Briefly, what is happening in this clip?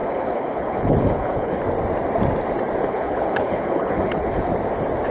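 Steady rushing of a fast river current flowing past the bank.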